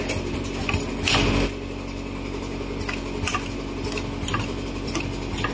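Automatic bottle-capping machine running: a steady mechanical hum with irregular clicks and clinks as bottles move through the starwheel and capping heads, and a short, louder burst of noise about a second in.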